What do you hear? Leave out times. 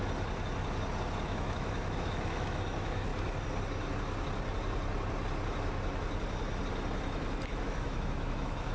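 Diesel engine of a 2015 Mack dump truck idling steadily, heard from inside the cab.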